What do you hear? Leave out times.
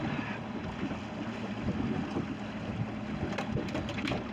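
Steady wind and water noise on a small boat's open deck on choppy water.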